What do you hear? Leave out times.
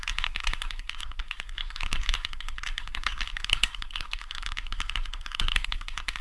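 Fast, continuous typing on a Tofu60 custom 60% mechanical keyboard with lubed Akko CS Radiant Red linear switches, PBT keycaps and an aluminium plate, its PCB tape-modded and foamed.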